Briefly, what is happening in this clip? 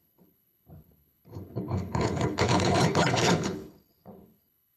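A metal shave hook scraping old paint off the edge of a wooden door in long strokes.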